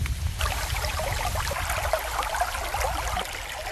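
Shallow stream trickling and burbling over stones, a steady run of small gurgles, with a low rumble under it in the first two seconds.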